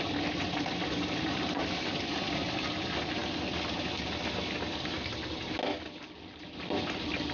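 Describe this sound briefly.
Thick peanut sauce simmering in a wok on a low gas flame, a steady hiss.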